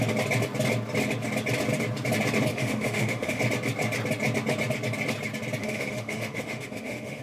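Chevy rat rod truck's engine idling steadily with a rapid pulsing beat, fading out near the end.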